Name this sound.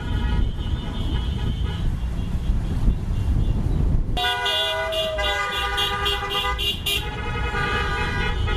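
car horn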